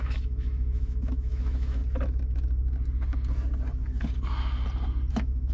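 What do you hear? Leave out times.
Packaging of a portable camping gas stove being handled and opened: repeated scrapes, taps and clicks of the cardboard box and the plastic carrying case.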